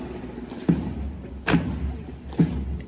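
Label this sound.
marching footsteps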